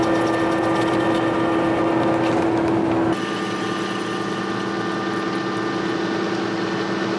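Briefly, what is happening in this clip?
Metal lathe running steadily while a carbide tool turns a stainless steel flange, machining off an old weld; a steady spindle and motor hum with a few constant tones, broken off abruptly several times.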